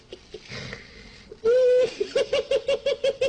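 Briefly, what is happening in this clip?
A woman laughing hard in high, breaking bursts.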